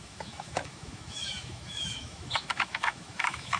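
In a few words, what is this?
plastic packaging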